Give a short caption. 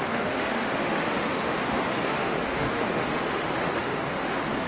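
Whitewater river rapids rushing steadily over boulders and a fallen log, a close, continuous wash of fast water.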